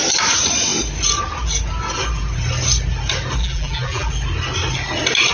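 Socket wrench on an extension bar turning the bolts of a cover plate on a Mahindra 265 DI tractor engine block: irregular metallic clicking and scraping, with two sharper clicks, about half a second in and near the end.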